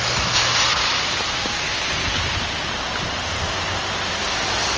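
Steady hiss of rain and traffic on wet streets, with a low hum underneath.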